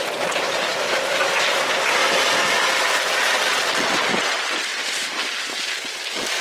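Road noise inside a moving vehicle: a steady rushing with scattered rattles and clicks as it drives over a rough road.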